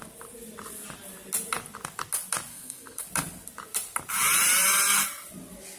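Keypad push-button switches clicking in a quick run as a password is entered, then a small geared DC motor whirring for about a second with a rising whine as it drives the lock shut after the correct code.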